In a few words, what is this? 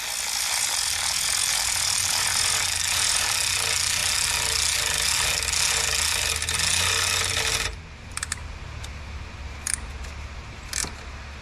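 power ratchet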